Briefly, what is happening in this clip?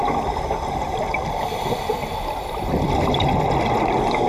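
Scuba diver breathing through a regulator underwater, heard through the camera housing: slow hissing inhales and three loud bubbling exhales, the last the longest.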